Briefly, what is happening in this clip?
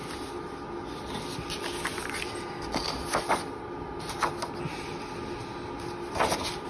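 Sheets of paper and card being handled and shuffled.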